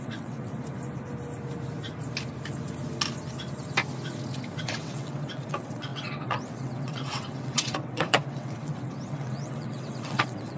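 A wooden patio table being handled and turned upright: scattered knocks and clunks of wood, the loudest two close together about seven and a half seconds in, over a steady low hum.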